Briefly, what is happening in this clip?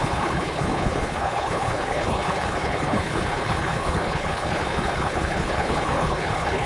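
Diesel engines idling: a steady low rumble with a constant hum.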